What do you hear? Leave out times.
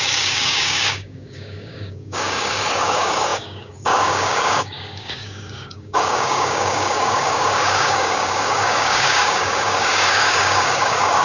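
Airbrush spraying Tamiya acrylic paint.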